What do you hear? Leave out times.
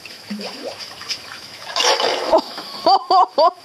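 Small toy foil kayak towed on a string, splashing and slapping on the water.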